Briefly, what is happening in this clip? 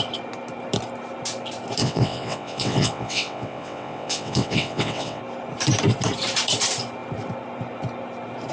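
Kitchen knife slicing raw beef on a ceramic plate.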